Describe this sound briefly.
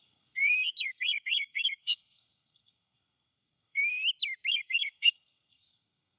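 Orange-headed thrush singing.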